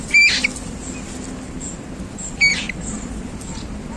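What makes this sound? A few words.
moorhen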